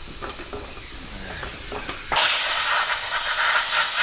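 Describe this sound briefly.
Compressed air hissing from a hand-held air blow gun as it blows flood mud and water off a kart engine.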